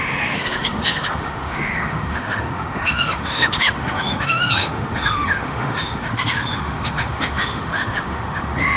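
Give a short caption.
Gulls calling again and again, short squawks and wavering cries, over the steady rushing background of a ferry under way.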